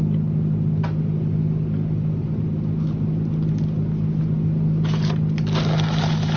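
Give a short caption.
Toast being bitten and chewed with a few faint crunches.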